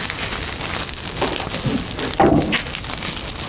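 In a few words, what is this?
foil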